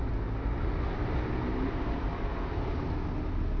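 Steady low rumble of a motorcycle being ridden along a city street: engine, tyre and wind noise on the bike-mounted camera's microphone.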